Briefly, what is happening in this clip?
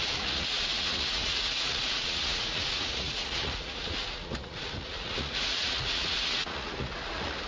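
Hurricane wind with driving rain, gusts buffeting the microphone.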